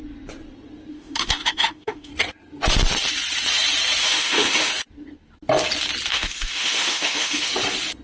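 Vegetables sizzling in hot oil in a frying pan, carrot sticks and then green beans with minced garlic, in two stretches of a couple of seconds each that start and stop abruptly. Before them come a few sharp clinks of a spoon against a glass bowl.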